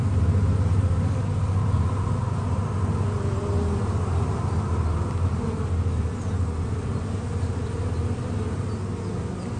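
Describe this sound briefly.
Steady buzzing hum of many honeybees flying in and out of the hive entrance.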